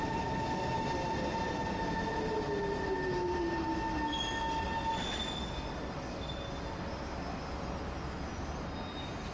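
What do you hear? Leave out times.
C151 MRT train pulling into the platform and braking to a stop.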